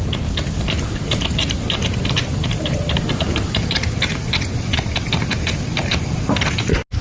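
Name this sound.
clicks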